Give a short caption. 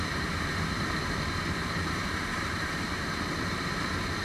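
Lifan KPR150 motorcycle engine running steadily at high revs at high road speed, mixed with heavy wind rush on the microphone. The sound holds even throughout with no change of gear or throttle.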